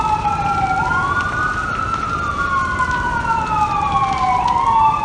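Two emergency-vehicle sirens wailing at once, out of step, each rising quickly and then falling slowly in long sweeps, over steady low background noise.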